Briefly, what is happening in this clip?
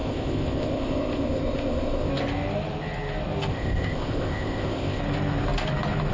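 Komatsu D61PXi bulldozer's diesel engine running steadily, heard from inside the cab.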